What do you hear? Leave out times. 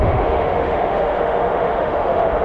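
Jet aircraft engine noise across an airport apron.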